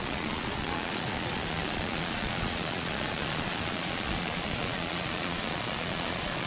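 Small waterfall cascading over rock into a pool, the falling water rushing steadily.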